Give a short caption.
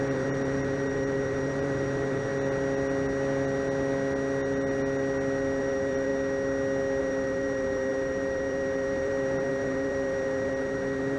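Electric motor and propeller of an RC model plane heard from the plane's own onboard microphone: a steady hum-whine with an airflow hiss.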